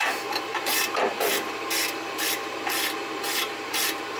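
Ratchet wrench on a long extension being cranked back and forth, its pawl rasping in even strokes about twice a second, as a spark plug is worked loose or run in.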